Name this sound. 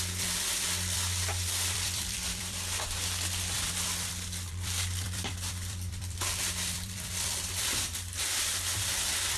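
plastic packaging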